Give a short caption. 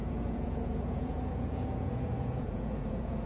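Scania N280UD double-decker bus under way, heard from inside the passenger cabin: its Scania DC09 9.0-litre five-cylinder diesel running steadily with a constant drone and road rumble.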